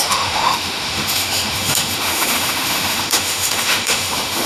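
Four scattered sharp metallic clicks over faint background noise: a steel rod knocking against the rim of a steel sand-casting flask as the packed molding sand is struck level.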